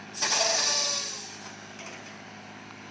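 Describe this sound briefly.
A large engine running steadily with a low, even hum.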